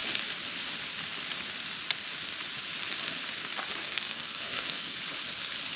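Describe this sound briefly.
Food sizzling in olive oil on a metal grill grate over a wood campfire: a steady hiss with scattered sharp pops.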